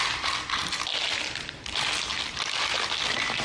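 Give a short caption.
A clear plastic bag and individually wrapped candies crinkling in irregular bursts as the candies are handled and tipped out into small bowls.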